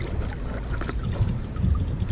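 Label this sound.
water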